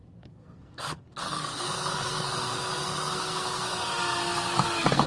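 Cordless drill driving a screw to fix a camera mounting bracket: a short blip, then the motor runs steadily for about four seconds, with a few clicks just before it winds down and stops.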